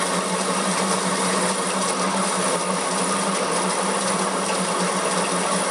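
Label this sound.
lathe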